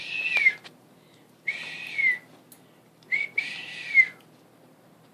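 A person whistling three short, breathy whistles at a dog to catch its attention, each held on one pitch with a slight rise and a quick drop at the end.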